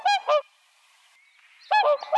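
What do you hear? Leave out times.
Several whooper swans calling.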